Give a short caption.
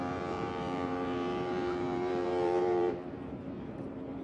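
Ship's horns sounding a series of long blasts.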